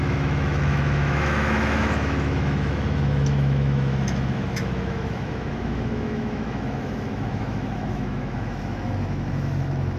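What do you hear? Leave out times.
Air-cooled Deutz F4L912 four-cylinder diesel of an Otokar M-2000 minibus, heard loud inside the cabin while driving, its pitch rising and falling as it pulls and eases through the gears.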